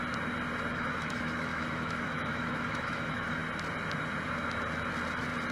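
Steady drone of a Cessna 152's four-cylinder Lycoming engine and propeller in flight, heard inside the cabin, holding an even pitch throughout.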